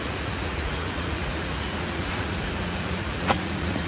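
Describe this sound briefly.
A steady, high-pitched chorus of insects in tropical forest.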